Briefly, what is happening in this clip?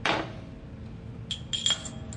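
Small metal valve parts clinking together.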